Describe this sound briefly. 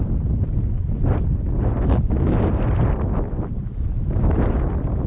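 Wind buffeting a helmet-mounted camera's microphone during a mountain bike ride, a constant heavy rumble with irregular rattling and crunching from the bike rolling over loose rocks.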